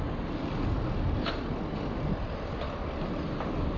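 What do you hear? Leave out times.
Wind rushing over the microphone of a handlebar-mounted camera on a moving bicycle, with the tyres rolling on asphalt.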